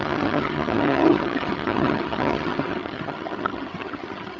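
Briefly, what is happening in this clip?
Rumble of a controlled hard-rock blast dying away, with scattered knocks and clatter as broken rock and debris fall down the blasted face.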